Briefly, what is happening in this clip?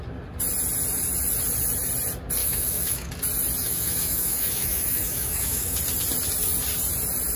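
Aerosol spray paint can spraying.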